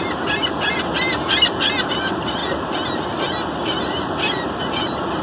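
A flock of gulls calling, many short high calls overlapping, dense in the first half and thinning out later, heard from inside a car over a steady background hiss.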